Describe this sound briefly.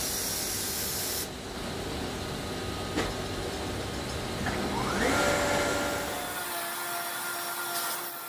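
Tire buffing machine running: its electric motor spins the tire while the rasp grinds the old tread rubber off, with the dust extractor drawing air. The first part is mostly a rough grinding noise.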